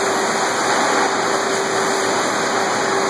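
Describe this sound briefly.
Sawmill head rig machinery running steadily with a constant hum.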